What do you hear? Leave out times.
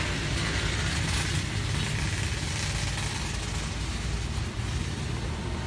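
Steady street traffic rumble.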